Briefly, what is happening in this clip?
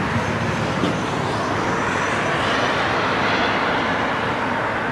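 Outdoor traffic noise.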